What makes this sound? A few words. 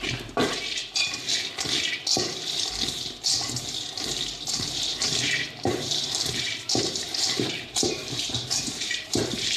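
nuts in pan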